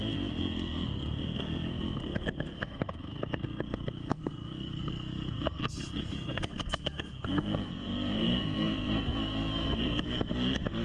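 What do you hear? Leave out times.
Trail motorcycle engine running under way, with clattering knocks and rattles.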